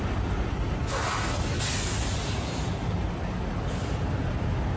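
Steady low rumble of diesel truck engines idling, with a burst of air hiss about a second in that lasts some two seconds and a short second hiss near the end.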